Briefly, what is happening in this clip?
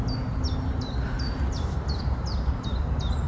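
A songbird singing.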